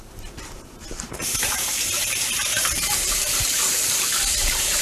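A kitchen tap is turned on about one and a half seconds in and runs steadily, water pouring into the sink. A few light knocks come before it.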